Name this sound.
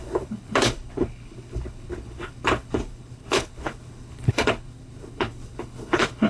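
puzzle pieces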